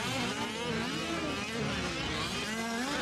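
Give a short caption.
Several 1/5-scale gas RC off-road trucks racing together, their small two-stroke engines revving up and down over and over, overlapping one another.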